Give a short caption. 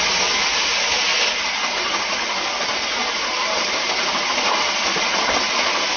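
Large wheel band saw running and ripping timber, a steady hiss of the blade cutting through the wood; the hiss changes tone a few times as the cut goes on.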